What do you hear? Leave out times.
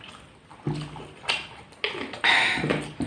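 Close-miked chewing and wet mouth sounds: irregular smacks and clicks as food is picked up by hand and eaten. A couple of short low vocal sounds come in between.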